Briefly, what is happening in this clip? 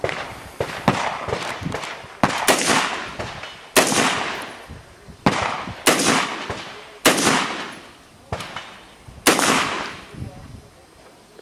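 Rifle shots fired one at a time during a timed IPSC course of fire.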